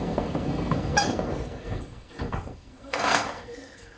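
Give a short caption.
Doors of a JR Kyushu 815-series electric train closing at a station stop: a short steady tone, sliding and knocks from the doors.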